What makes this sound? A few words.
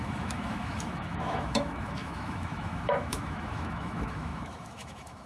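spatula and pan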